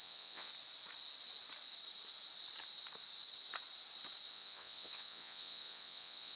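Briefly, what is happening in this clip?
A dense insect chorus.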